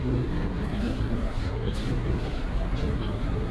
National Museum of Natural Science, 台中市 - In the square
In the square